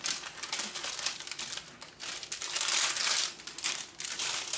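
Individually wrapped banana wafer cookie pack crinkling as it is handled and opened, loudest about three seconds in.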